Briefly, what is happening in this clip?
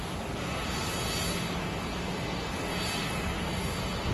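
Jet airliner engines running on the apron: a steady, even rush with a faint high whine, holding level without rising or falling.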